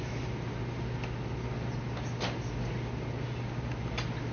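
Steady low room hum, with a few soft clicks and rustles as a man gets up from a table and takes hold of a handheld microphone.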